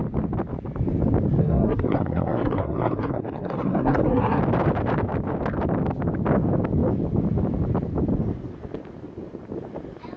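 Wind buffeting the microphone in loud, uneven gusts, easing off about eight and a half seconds in.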